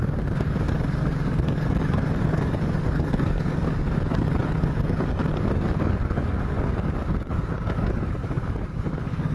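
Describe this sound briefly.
Chopper motorcycle's engine running steadily on the road.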